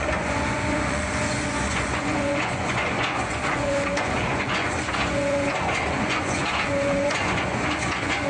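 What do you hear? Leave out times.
A 20-ton-class hydraulic excavator's diesel engine and hydraulics running hard, heard from the cab, as the boom and bucket work.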